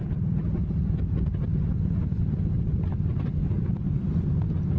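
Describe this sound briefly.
Trike engine running steadily at road speed, with wind buffeting the microphone on the pillion seat.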